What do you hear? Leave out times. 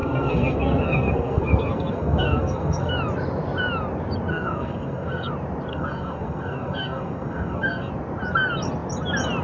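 Small birds chirping over a faint, steady hum of distant city noise.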